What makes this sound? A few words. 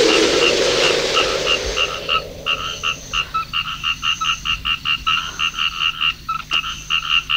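animal chorus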